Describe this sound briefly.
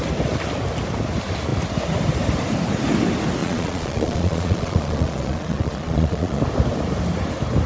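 Gulf of Mexico surf breaking and washing up the beach, with wind buffeting the phone's microphone in gusts.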